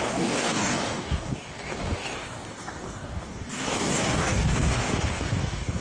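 Small surf waves washing up onto a sandy beach, one surge at the start and a louder one about three and a half seconds in, with wind buffeting the microphone.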